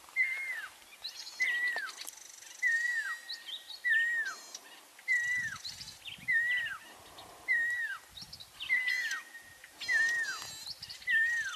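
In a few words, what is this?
owl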